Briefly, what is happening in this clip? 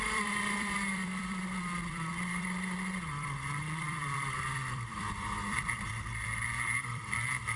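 Rotax Max Junior 125cc two-stroke kart engine heard onboard at racing speed, its pitch climbing on the straights and dropping as it slows for each corner, over and over. Engines of the karts just ahead run alongside it.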